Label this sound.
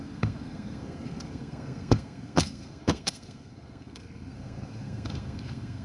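nail gun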